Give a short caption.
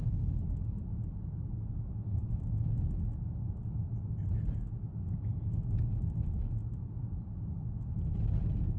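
Road noise inside a moving car's cabin: a steady low rumble of tyres and engine.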